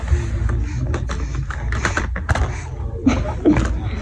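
Light, irregular clicks and knocks of a small plastic toy car being handled and knocked about by a baby.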